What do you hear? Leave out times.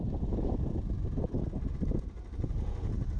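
Motorcycle engine running as the bike rides slowly along the street, under a heavy, uneven low rumble on the onboard microphone.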